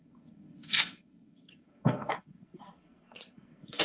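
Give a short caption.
Handling noises: a few sharp clicks and knocks.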